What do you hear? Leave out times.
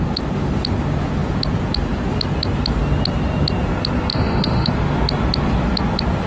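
Typing on a smartphone's on-screen keyboard: about twenty short, sharp key-press clicks at an uneven typing pace.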